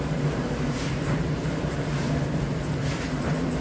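Portable concrete mixer's engine running steadily with a low, even hum, while faint short noises recur about once a second.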